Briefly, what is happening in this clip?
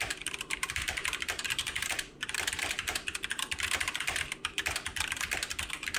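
Typing on a Keychron K4 V2 mechanical keyboard with stock Gateron Brown switches and thin ABS keycaps in a plastic case. The owner says the board gives a faint pinging and ringing on each press.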